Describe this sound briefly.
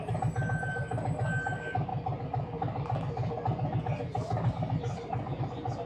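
2017 Harley-Davidson Road Glide Special's Milwaukee-Eight 107 V-twin idling with a fast, lumpy low beat.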